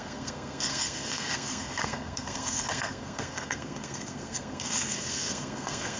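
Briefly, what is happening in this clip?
Pages of a paper booklet being turned and handled by hand: paper rustling in irregular bursts, with a few sharper snaps as pages flip over.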